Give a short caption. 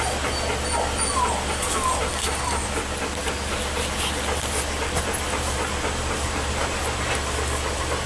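Alaskan Malamute puppies, about two and a half weeks old, nursing.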